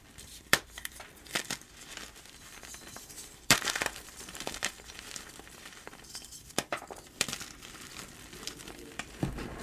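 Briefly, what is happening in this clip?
Dyed gym chalk blocks crunching and crumbling: dense, irregular crackling with a few sharper snaps.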